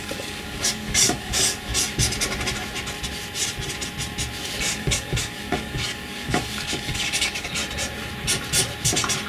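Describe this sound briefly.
Yellow felt-tip marker scratching and rubbing across paper in short, irregular strokes as colour is shaded into a drawing.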